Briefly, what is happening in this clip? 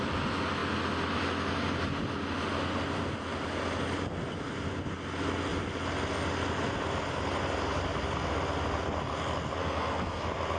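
County 1454 tractor's six-cylinder diesel engine running steadily under heavy load while pulling front and rear ploughs through the soil.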